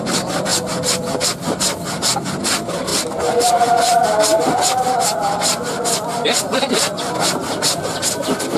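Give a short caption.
Wooden hand plane shaving a wooden board in rapid, short, repeated strokes, each one a quick rasping scrape of the blade across the grain.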